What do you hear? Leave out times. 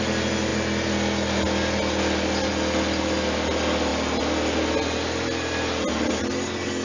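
Wood-Mizer LT15 sawmill's engine and band blade sawing steadily through a hardwood log with a 4-degree blade.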